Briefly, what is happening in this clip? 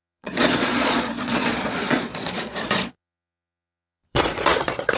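Dishes and glassware clattering and clinking in two bursts.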